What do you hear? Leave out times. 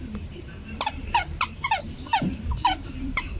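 Squeaker inside a plush dog toy squeaking as a dog bites and chews it.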